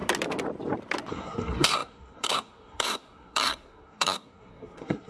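Gas pump nozzle clattering as it is hung back in the pump's holder. Then the car's fuel cap is screwed on, its ratchet clicking five times, about every half second.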